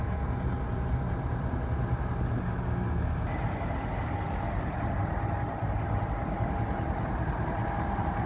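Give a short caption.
1979 Kenworth W900L big-rig diesel engine idling steadily.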